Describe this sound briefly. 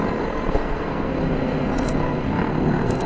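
Honda Sonic 150R single-cylinder motorcycle engine running under way, its pitch rising and falling with throttle and gear changes, over wind rush on the helmet-camera microphone, with other motorcycles riding close by.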